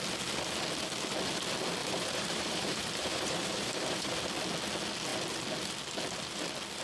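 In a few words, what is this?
rain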